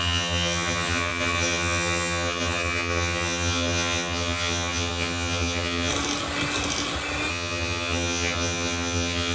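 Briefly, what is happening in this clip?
Electric hand mixer running steadily, its beaters creaming butter and sugar in a glass bowl.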